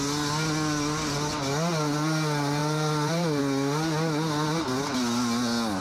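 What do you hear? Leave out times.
Enduro dirt bike engine revving up and down under load on a climb.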